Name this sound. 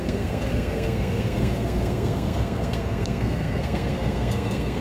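passenger train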